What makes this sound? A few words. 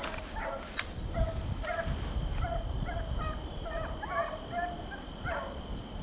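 hound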